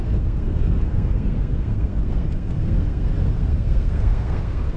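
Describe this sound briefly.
Strong wind buffeting a GoPro's microphone on a fast bicycle descent: loud, steady wind noise, heaviest in the low end.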